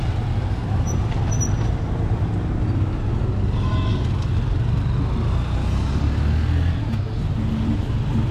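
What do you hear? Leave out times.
Street traffic on a busy town road: motorcycle and car engines running, a continuous low rumble with no break.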